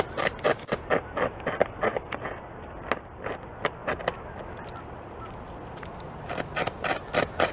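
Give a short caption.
Beaver gnawing into a small tree trunk close up.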